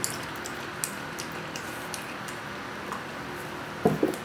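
A cat eating raw chicken, with scattered wet clicks and smacks of chewing and licking. Two short dull knocks about four seconds in are the loudest sounds.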